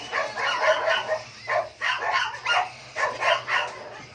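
A dog barking repeatedly in short runs of barks, over a steady low hum.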